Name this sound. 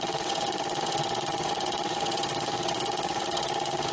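machine hum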